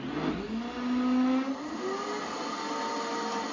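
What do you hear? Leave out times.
Countertop blender running, whipping heavy cream with cream cheese and sugar to a thick, creamy consistency.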